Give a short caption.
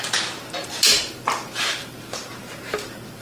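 A plastic CD jewel case and its paper booklet being handled.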